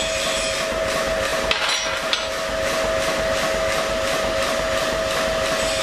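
Power hammer running with an even rhythm of strokes, two or three a second, over a steady whine from the machine.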